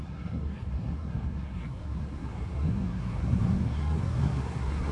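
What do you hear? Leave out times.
A car driving past.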